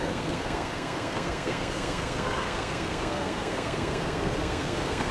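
Ocean surf washing steadily onto the shore, an even rushing noise.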